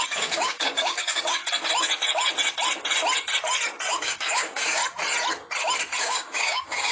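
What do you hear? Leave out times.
White-breasted waterhen (ruak-ruak) calling.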